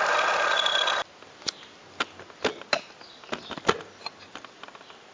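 Lathe tool facing a back plate held in a three-jaw chuck: a loud, steady cutting noise with a few faint ringing tones, which cuts off abruptly about a second in. Scattered sharp clicks and knocks follow.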